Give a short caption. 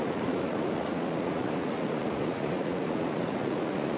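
Steady, loud rushing of water with no break.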